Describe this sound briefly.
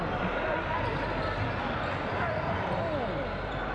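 Gymnasium crowd noise at a basketball game: many voices talking and calling at once, echoing in the hall and slowly getting quieter.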